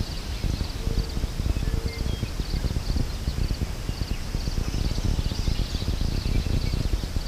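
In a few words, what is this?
songbird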